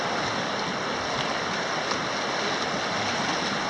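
River rapids rushing steadily over rocks.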